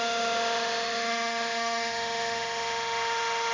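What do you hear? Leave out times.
RC scale model Lama SA 315B helicopter in flight: a steady motor and rotor hum with a higher whine whose pitch slowly drifts down and back up as the model moves about.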